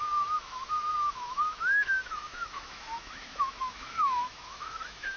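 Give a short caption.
A person whistling a wandering tune, faint and thin.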